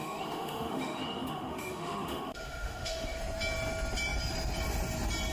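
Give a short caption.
Locomotive sounds in two parts. First a diesel switcher runs steadily.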